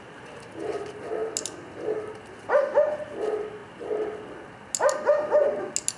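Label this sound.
clicker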